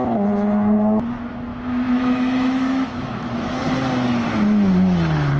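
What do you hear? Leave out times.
Rally hatchback engines revving hard through cone chicanes, first a Peugeot 106: the engine note climbs and drops again and again as the drivers go on and off the throttle and change gear.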